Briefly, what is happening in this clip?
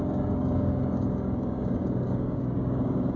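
Car engine and tyres running steadily, heard from inside the cabin while driving on a snow-covered road: an even low hum without changes in pitch.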